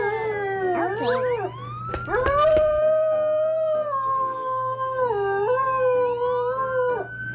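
Dog howling in long drawn-out notes that waver, dip and swoop in pitch, one howl running into the next.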